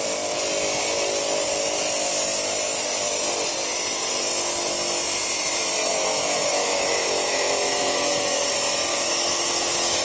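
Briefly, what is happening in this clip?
Hukan 2250 W abrasive cut-off saw running under load, its abrasive disc grinding steadily through a steel bar studded with screws in one long continuous cut. The motor's pitch wavers slightly as the disc bears on the metal.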